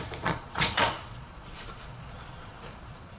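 A few short metallic clicks and knocks as a tool holder is fitted onto a lathe's quick-change tool post, the sharpest just after half a second in. A faint low hum follows.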